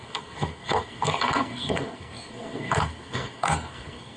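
Homemade white-glue slime being squeezed and pulled against a wooden tabletop, giving a handful of short sticky clicks and pops, the loudest near the end.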